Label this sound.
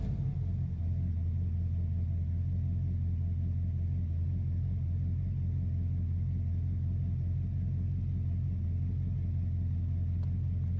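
truck engine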